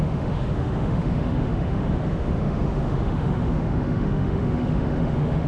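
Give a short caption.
Steady city traffic noise, a constant rumble of cars and other vehicles on a busy road.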